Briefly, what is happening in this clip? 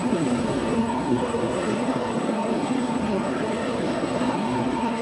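Trenitalia Intercity Notte train running.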